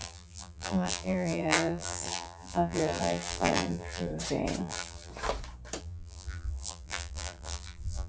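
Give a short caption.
Tarot and oracle cards being shuffled and laid down on a table, a steady run of quick snaps and taps of card stock.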